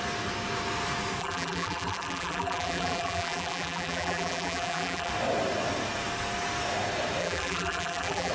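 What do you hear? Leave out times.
Canister vacuum cleaner running steadily, a constant rushing with a high whine, its brush nozzle being run over a cat's fur.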